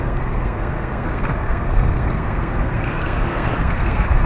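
Wind buffeting the microphone: an uneven low rumble over steady outdoor noise.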